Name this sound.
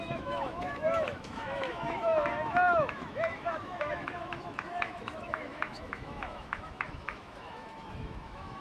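spectators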